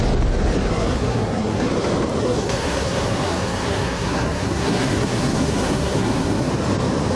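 Ocean surf breaking and washing onto a stony beach: a steady rush of waves.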